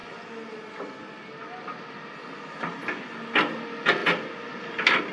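Caterpillar 320E tracked excavator's diesel engine running steadily as it works, with several loud, short sharp noises from the machine about two and a half to four and a half seconds in.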